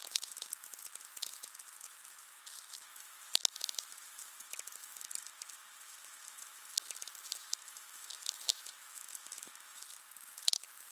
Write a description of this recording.
Evening natural atmospheric radio (VLF) lstening.